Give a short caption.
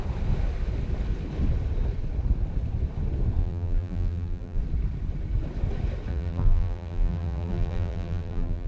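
Sea waves washing and splashing over shoreline rocks, under heavy wind buffeting the microphone with a steady low rumble.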